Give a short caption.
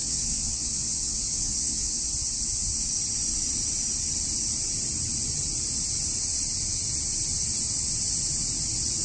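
A steady, unbroken high-pitched chorus of summer insects, with a faint low rumble underneath.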